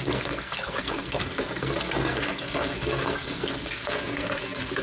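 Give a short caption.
Raw pork large intestine squelching as hands knead and squeeze it with flour in a plastic bowl, the flour rub that cleans off its smell.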